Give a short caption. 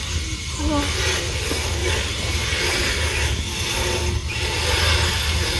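Motorized equine dental float grinding a horse's teeth, a steady mechanical rasping whir that eases off briefly a few times. The float is filing off the sharp points that grow on the teeth.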